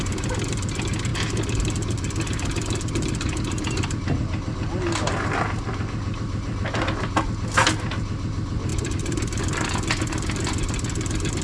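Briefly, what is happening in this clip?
The boat's inboard engine idling steadily with a fast, even pulse, with several short clanks as the anchor is raised at the bow.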